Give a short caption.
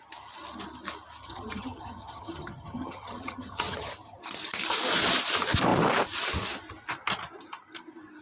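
Clear plastic bag crinkling and rustling as it is pulled off a small plastic desk fan, in two loud spells with quieter handling between.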